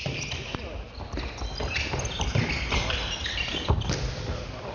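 A handball bouncing on a wooden sports-hall floor amid players' shoes squeaking and scuffing as they run, with indistinct player calls, all echoing in the large hall; a few sharp knocks stand out in the second half.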